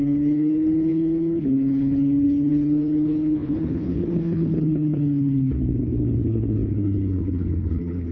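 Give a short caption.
MV Agusta Brutale motorcycle engine heard through its Corse three-outlet exhaust while riding, pulling up in pitch through the gears with a drop back at each gear change.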